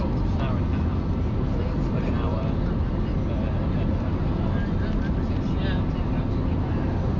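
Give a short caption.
Cabin noise of an Airbus A320neo with CFM LEAP-1A engines landing.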